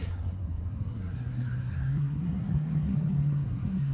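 Scale RC rock crawler's electric motor and gear drivetrain whirring under load as the truck climbs a steep rock step. The whir grows louder and rises slightly in pitch about two seconds in.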